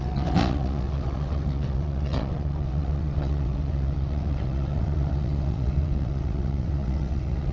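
Heavy diesel plant engine running steadily at a low, even idle, with a sharp knock about half a second in and a fainter click about two seconds in.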